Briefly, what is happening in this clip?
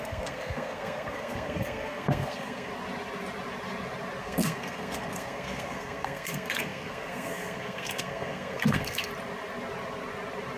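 Young alligator splashing in shallow water as it seizes a mouse and rolls with it: scattered sharp splashes and knocks.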